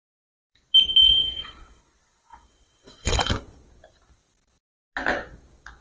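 A handheld infrared thermometer gives a short high double beep. About two seconds later there is a sharp knock, followed by two softer bumps near the end.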